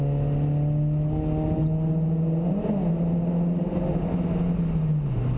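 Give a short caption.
Chevy Cobalt's Ecotec 2.2 L four-cylinder with a Corsa cat-back exhaust, heard from inside the cabin while driving.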